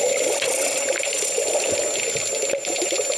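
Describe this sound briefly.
Water sounds.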